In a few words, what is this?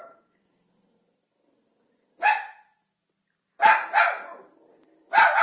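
dog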